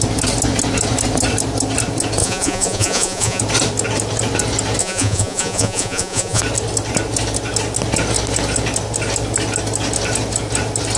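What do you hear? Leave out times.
Howard Miller Worthington mantel clock's mechanical balance-wheel movement ticking rapidly and evenly, a light watch-like tick.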